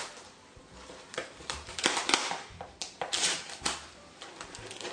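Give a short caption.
Scissors cutting through a stiff cardboard mailer, with irregular snips, scrapes and crackles of cardboard as it is worked and pried open.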